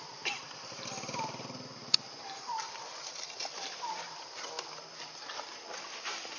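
Macaques calling: a low, buzzy grunting for about the first two seconds, and short falling squeaks that recur every second or so, with a few sharp clicks between them.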